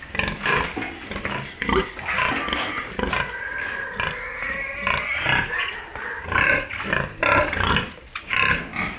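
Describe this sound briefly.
Many pigs in metal stall crates grunting and squealing loudly and continuously, with scattered sharp knocks.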